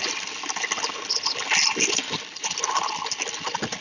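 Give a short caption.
Motorized plastic toy train running along plastic track, its motor and wheels making an irregular rattling and clicking, heard close up from a webcam mounted on the train.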